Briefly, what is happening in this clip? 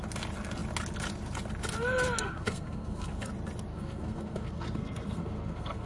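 A large dog biting and chewing a plain beef patty from a paper wrapper, with scattered wet smacks and clicks, over a steady low hum inside a car.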